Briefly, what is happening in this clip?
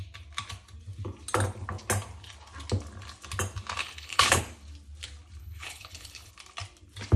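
Knife and utensils knocking, tapping and scraping on a cutting board as a large snapper is filleted. The sharp knocks come irregularly.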